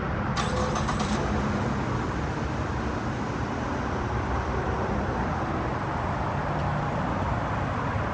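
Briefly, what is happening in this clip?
Steady motor-vehicle noise.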